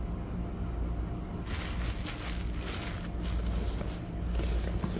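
Packaging handled by hand: irregular rustling and crinkling that starts about two seconds in, with a few sharper crackles, over a low steady hum.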